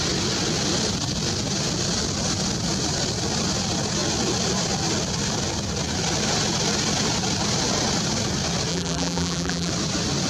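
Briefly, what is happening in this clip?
Steady, unbroken rush of surf breaking and washing up a sandy beach.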